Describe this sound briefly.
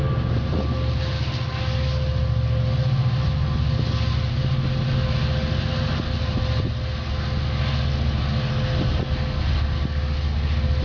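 Metrolink diesel locomotive running as the train pulls out, a steady low engine drone with a held whine above it.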